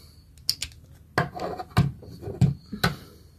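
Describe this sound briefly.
Plastic parts of a Transformers Studio Series Wheeljack figure clicking and ticking as its joints and panels are handled and moved, in about a dozen irregular sharp clicks after a soft rustle.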